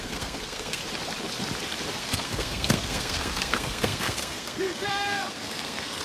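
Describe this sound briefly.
Steady heavy rain falling.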